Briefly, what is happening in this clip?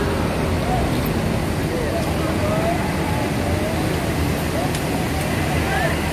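Large tour buses' diesel engines idling with a steady low hum, under scattered voices of people standing around.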